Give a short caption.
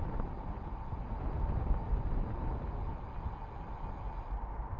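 Wind rushing over the microphone and tyre noise from a road bike coasting downhill, with a steady mid-pitched whine throughout.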